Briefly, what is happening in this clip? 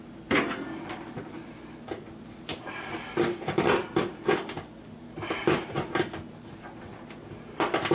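Adjustable wrench clinking on the terminal screw and mounting tab of an oven bake element while it is tightened.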